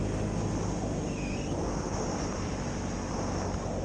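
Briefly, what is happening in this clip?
2016 Polaris Sportsman 570 ATV's single-cylinder engine running under way, its pitch rising and falling with the throttle.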